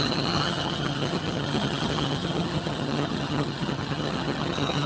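Steady road and engine noise of a vehicle travelling along a road.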